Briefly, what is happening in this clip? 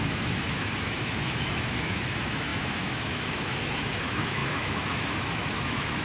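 Heavy rain pouring steadily onto concrete rooftops, a constant hiss.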